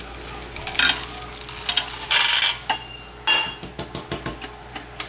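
Chocolate chips rattling as they are poured from a metal measuring cup through the plastic pouring shield into a KitchenAid stand mixer bowl of cookie dough. This is followed by a knock and a quick run of short taps near the end.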